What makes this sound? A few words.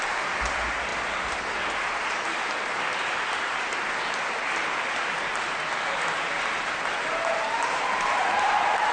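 audience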